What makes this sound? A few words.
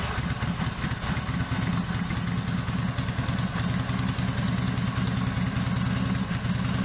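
motorcycle engine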